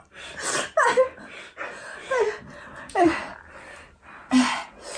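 A person's sharp, breathy gasps about a second apart, several with a short falling moan: hissing and whimpering at a mouth burning from spicy ramen.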